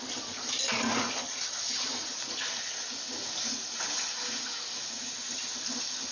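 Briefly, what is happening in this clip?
Field mushrooms sizzling on aluminium foil on a hot ceramic hob, a steady hiss, broken by a few sharp clatters.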